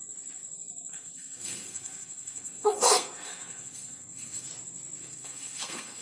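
Crickets chirping in a steady high trill, with a dog barking once, in two quick parts, about three seconds in.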